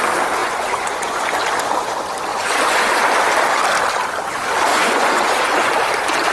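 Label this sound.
ocean waves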